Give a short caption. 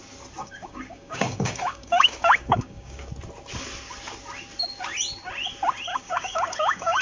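Guinea pigs wheeking: runs of short, high squeals repeated in quick series, the begging call of guinea pigs that smell their food.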